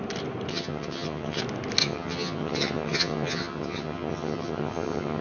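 Stainless steel Vapefly Brunhilde MTL rebuildable tank being screwed back together by hand: light, irregular metallic clicks and small scrapes of threads and parts, growing sparser near the end.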